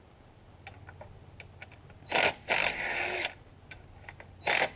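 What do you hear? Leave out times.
Compact DeWalt cordless impact driver loosening the 8 mm bolts that hold the LS V8's intake manifold to the heads.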